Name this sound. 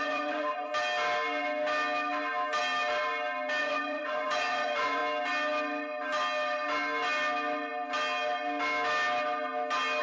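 church bell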